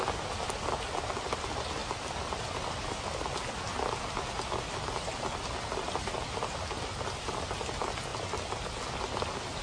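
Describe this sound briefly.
Steady rain falling, even and unbroken.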